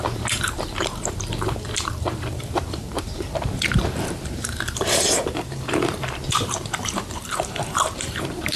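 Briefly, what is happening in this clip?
Close-up mouth sounds of a person eating a spicy Thai instant-noodle seafood salad by hand: chewing with irregular crisp crunches and bites, a few louder crunches standing out.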